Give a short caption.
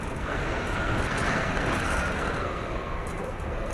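Electric FPV plane's brushless motor and propeller heard from the onboard camera, whining in flight with the pitch rising and falling as the throttle changes, over heavy wind rush.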